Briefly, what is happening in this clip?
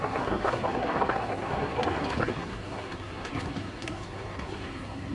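Pot of curried chickpeas and potatoes boiling.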